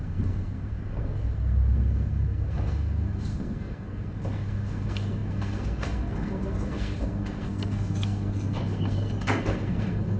berlin: mariendorfer damm - the city, the country & me: mariendorf soundwalk
soundwalk between westphalweg and ullsteinstraße
the city, the country & me: september 4, 2013
Berlin, Germany